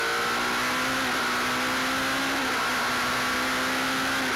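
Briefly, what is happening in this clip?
Indy Lights open-wheel race car engine heard onboard at racing speed.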